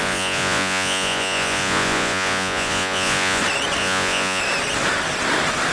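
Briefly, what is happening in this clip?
Wind rushing over the microphone of a camera riding on a Bixler 2 foam model plane in low, fast flight, mixed with the whine of its electric pusher motor and propeller, which wavers slightly in pitch.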